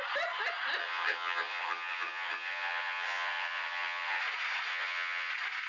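Theatre audience laughing and applauding after a stand-up comedian's punchline, starting suddenly and staying steady, with a woman laughing along close to the microphone.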